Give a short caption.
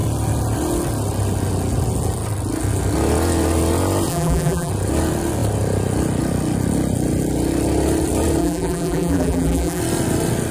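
Dirt bike engine running as it is ridden along a rough dirt trail, its pitch rising and falling as the throttle opens and closes.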